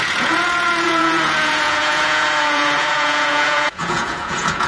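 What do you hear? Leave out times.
Cordless impact driver running under load, driving screws through a steel drip sill into blockwork, its pitch sagging slowly as it works.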